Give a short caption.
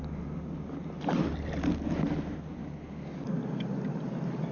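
A few sharp knocks and clicks of gear being handled in a kayak.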